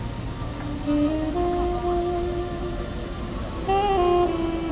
Brandenburger Tor, Berlin - one of the ways